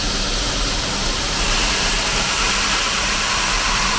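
Belt grinder running with a 220-grit belt, grinding the plunge line on a hardened steel knife blade held in a clamp jig: a steady grinding hiss that grows louder and higher about one and a half seconds in as the blade is pushed harder into the belt.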